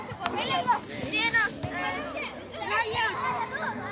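Young children shouting and calling out during a football game, several high voices overlapping.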